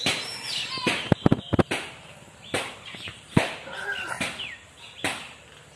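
Outdoor ambience with small birds chirping now and then, and a quick cluster of sharp clicks and knocks about a second in.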